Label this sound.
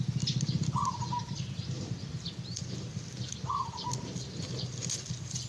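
bird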